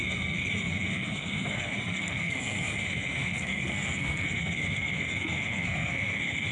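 Night chorus of crickets and other insects: a steady high trill, with a fainter, rapidly pulsing trill higher above it.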